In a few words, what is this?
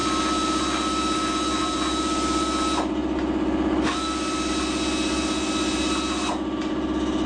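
power tool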